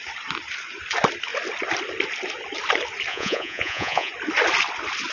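A shallow rocky stream trickling, with irregular rustling and crunching of footsteps pushing through grass and brush close by.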